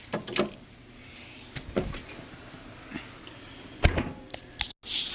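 A few light clicks and knocks of things being handled, with one sharp knock about three and a half seconds in, then a brief cut-out of the sound.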